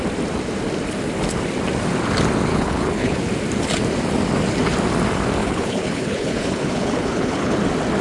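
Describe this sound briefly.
Ocean surf washing steadily on the beach, with wind rumbling on the microphone and a few faint clicks.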